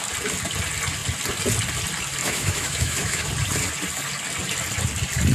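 Steady gush of a stream of water pouring from a pipe into a concrete fish pond. A few low thumps of handling about five seconds in.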